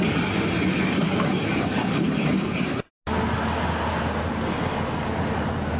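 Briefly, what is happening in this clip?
CSX diesel freight train passing close, with a dense clatter of wheels on rail.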